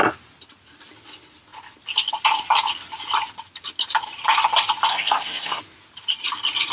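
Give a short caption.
Wooden tongue-depressor stick stirring a casting mix in a mixing cup, scraping around the bottom and sides in irregular scratchy strokes.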